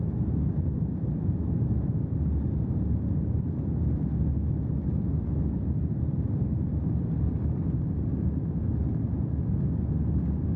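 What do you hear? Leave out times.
Cabin noise inside an Airbus A330-200 in flight shortly after takeoff: a steady, deep rumble of jet engines and rushing air.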